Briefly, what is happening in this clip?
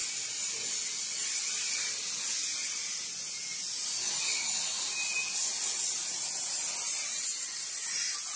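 CNC plasma torch cutting sheet metal: a steady, high-pitched hiss of the plasma arc and its gas jet.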